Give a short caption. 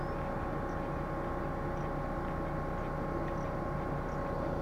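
A steady hum from a distant motor running at an even pitch throughout.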